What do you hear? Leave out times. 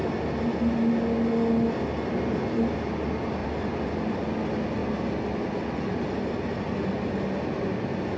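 Cabin ride noise of a New Flyer XN60 articulated bus under way: a steady drone of road rumble and its Cummins Westport ISL G natural-gas engine.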